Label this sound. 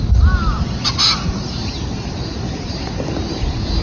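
bird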